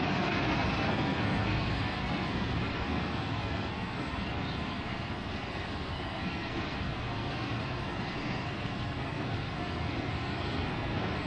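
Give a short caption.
Freight train cars rolling past on the rails.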